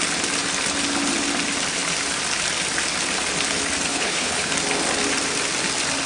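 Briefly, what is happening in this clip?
Steady rush and splash of water spilling into a small rock-edged pond.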